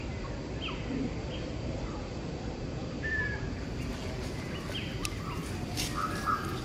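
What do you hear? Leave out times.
Outdoor ambience with birds giving short, scattered chirps over a steady background hiss.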